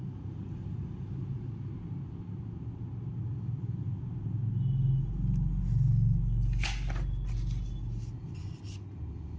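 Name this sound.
rumble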